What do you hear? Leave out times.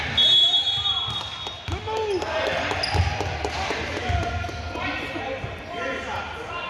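Basketball dribbling and bouncing on a hardwood gym floor, with players and spectators calling out in an echoing hall. A short, high referee's whistle sounds a few times.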